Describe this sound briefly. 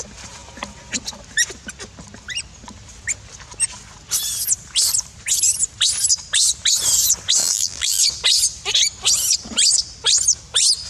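Baby monkey screaming.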